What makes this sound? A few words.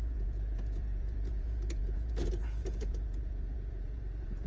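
car engine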